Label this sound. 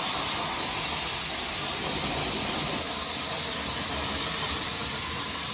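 dry ice blaster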